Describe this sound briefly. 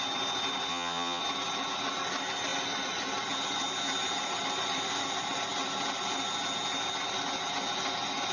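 Electric mixer motor running steadily as it beats cookie dough in a bowl.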